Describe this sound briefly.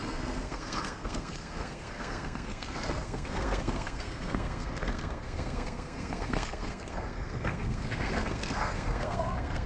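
Mountain bike descending a dirt and rock trail, heard from a camera on the rider: a steady rush of wind on the microphone and tyres rolling on dirt.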